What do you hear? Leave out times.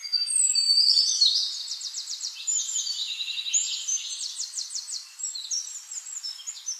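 Small birds singing.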